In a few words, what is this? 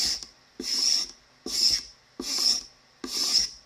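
card scraper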